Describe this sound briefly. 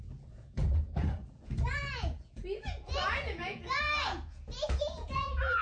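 Children shouting and squealing in play, with no clear words. Between the cries come a few sharp thuds of a small toy basketball bouncing on the floor.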